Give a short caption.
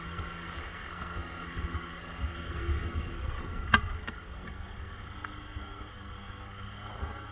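The dinghy's small outboard motor running at low speed with a steady hum.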